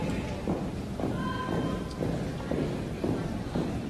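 Marching footsteps of an armed color guard moving in step on a carpeted floor, a steady cadence of about two steps a second.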